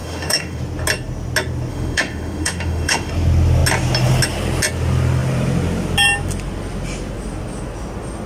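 Sharp metal clicks, about two a second for the first five seconds, then one ringing metal clink about six seconds in, from hand work on an Isuzu truck's rear drum brake shoe assembly as its adjuster lock is fitted. A low steady hum runs underneath.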